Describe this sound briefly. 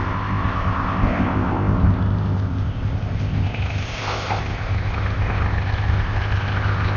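Street traffic: a motor vehicle's engine rumbles close by while other vehicles pass in several swells.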